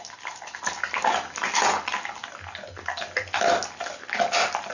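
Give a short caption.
Pit bull chewing boiled loach close to the microphone with its mouth open: irregular chews.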